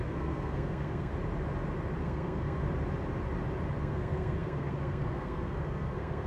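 Steady low road and engine noise heard inside the cabin of a moving car.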